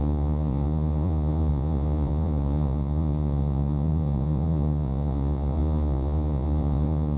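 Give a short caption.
Cabin drone of a Bombardier Dash 8 Q400's Pratt & Whitney PW150A turboprops and six-blade propellers in flight, heard from a seat beside the propeller.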